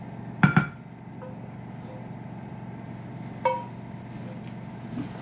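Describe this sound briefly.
Cookware clanking.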